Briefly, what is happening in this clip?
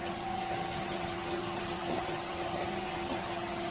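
Steady electrical or fan-like hum with an even hiss, holding the same few pitches throughout, with a few faint clicks.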